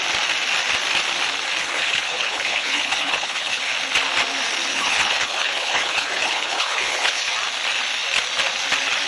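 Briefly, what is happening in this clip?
Battery-powered toy train's small electric motor and gears whirring close up. Rapid irregular clicking comes from the wheels running over the joints of the plastic track.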